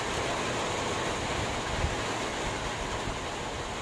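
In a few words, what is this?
rain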